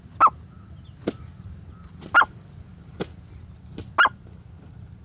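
Grey francolin (desi teetar) calling: four short, loud call notes about two seconds apart, with fainter ticks between them.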